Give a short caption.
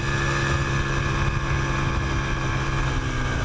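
Quad bike's engine running steadily under way across sand, heard from the rider's seat, its pitch dipping briefly a few times.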